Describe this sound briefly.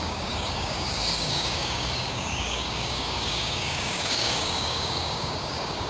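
Motors and propellers of a small Syma toy quadcopter whining in flight, swelling and fading over and over as it moves about and the throttle changes.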